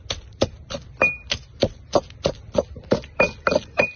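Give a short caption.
A stone pestle pounding shallots and red chilies in a heavy stone mortar.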